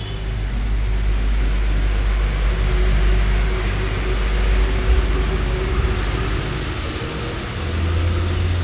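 Low, steady rumble of a motor vehicle engine running nearby, growing louder about a second in and swelling again near the end.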